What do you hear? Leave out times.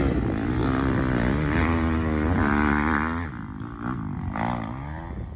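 Dirt bike engine revving up through the gears, the pitch climbing and dropping again with each shift, over and over.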